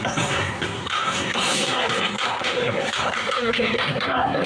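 Metal serving spoon knocking and scraping against a large metal cooking pot as biryani rice is scooped out, many quick clinks in irregular succession, over background voices.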